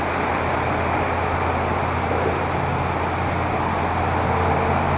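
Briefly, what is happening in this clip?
A distant engine drone over a steady hiss.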